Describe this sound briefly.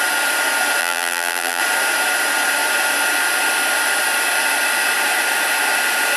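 Craft heat tool (embossing heat gun) running steadily, a rush of hot air with a steady high whine, melting clear embossing powder on stamped ink.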